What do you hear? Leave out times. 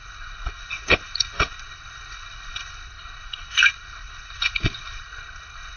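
A few sharp, isolated clicks and taps over faint, quiet crackling.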